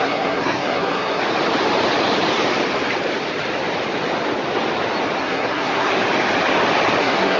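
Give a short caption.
Ocean surf breaking and washing up the shallows.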